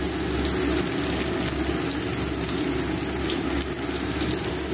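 Potato, bitter gourd and taro pieces frying in oil in a wok: a steady sizzle with faint scattered crackles.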